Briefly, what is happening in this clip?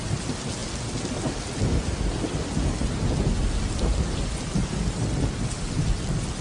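Thunderstorm: steady rain falling, with low rolling thunder. The rumbling fades for a while.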